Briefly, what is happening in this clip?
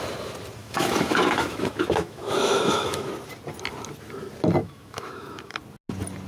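Irregular clicks, knocks and rustling as hands work at the inside of a hatchback liftgate, handling its plastic trim and a loose plastic sheet.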